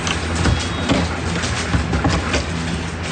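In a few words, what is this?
door lock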